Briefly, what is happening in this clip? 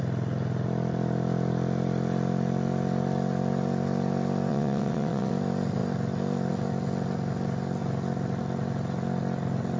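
Yamaha LC135 V1 single-cylinder four-stroke engine, built up to 'spec 62', running under way with its exhaust note steady while cruising.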